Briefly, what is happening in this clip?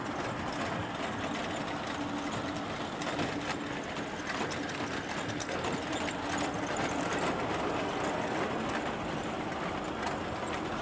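Water-well drilling rig's engine and machinery running steadily and loudly.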